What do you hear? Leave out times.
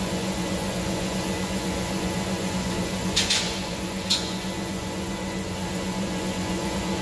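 A steady machine hum with a strong low tone runs throughout.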